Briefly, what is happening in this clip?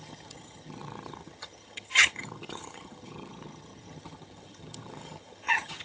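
Domestic cat purring steadily, close to the microphone, with a handful of short sharp clicks and rustles scattered through.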